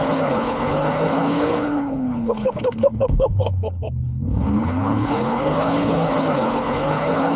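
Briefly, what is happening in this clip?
Supercharged 5.0 L Coyote V8 in a 2020 Ford F-150 at full throttle from a launch, heard from inside the cab.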